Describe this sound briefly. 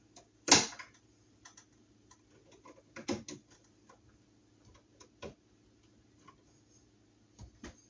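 Scattered clicks and taps of a screwdriver and wires against a wall receptacle as its terminal screws are worked by hand.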